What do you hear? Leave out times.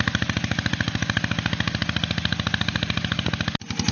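Walk-behind two-wheel tractor's engine running under load as it pulls a disc plough through the soil, a fast, even popping beat from the exhaust.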